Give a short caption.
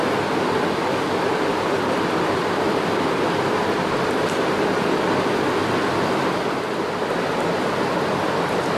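Steady background noise: an even hiss with a faint low hum underneath, unchanging throughout, with only a couple of faint clicks.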